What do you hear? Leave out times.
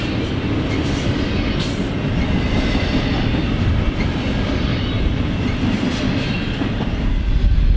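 Union Pacific double-stack intermodal train's well cars rolling past at speed: a steady rumble of steel wheels on rail with scattered clicks and clanks.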